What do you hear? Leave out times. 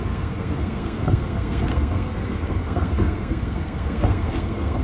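Osaka Monorail 1000 series field-chopper-controlled monorail car running along its guideway. A steady, heavy rumble is heard with a few steady whining tones over it, and a handful of faint clicks come at intervals.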